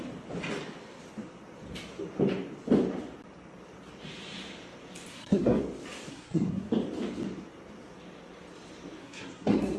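Irregular knocks and clunks of objects being handled and set down, about seven over several seconds, over a steady low room sound.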